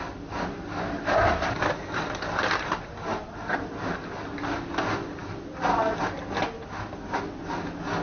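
Aluminium foil crinkling and rustling as it is peeled back from a roast in a roasting tray, in faint, irregular crinkles. A soft bump about one and a half seconds in.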